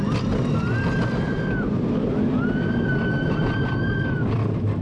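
Small family roller coaster running along its track, a steady loud rumble of the cars and wheels, with two long, high, held squeals over it, the second longer.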